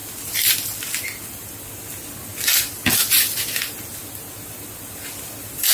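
A handful of brief, soft crinkles of small plastic bags of diamond painting drills being picked up and handled, otherwise near silence.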